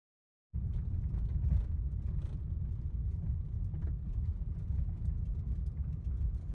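Car in motion heard from inside the cabin: a steady low rumble of engine and road noise with a few light knocks. It cuts in suddenly about half a second in, after dead silence.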